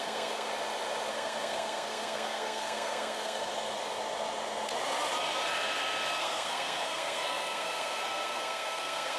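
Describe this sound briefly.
Handheld hair dryer blowing steadily, heating the adhesive under a cracked phone camera lens.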